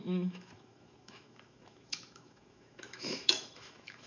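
Table eating sounds: a short 'mm' hum at the start, then light clicks of a plastic fork on a plate and chewing. A paper napkin crackles briefly about three seconds in, the loudest sound.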